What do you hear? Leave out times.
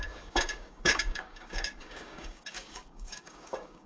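A hand-held caulking gun being loaded with a tube of adhesive and worked by hand.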